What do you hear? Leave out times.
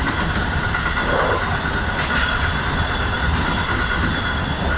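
Train running along the track, heard from inside the driver's cab: a steady low rumble of wheels on rail with faint constant high tones over it.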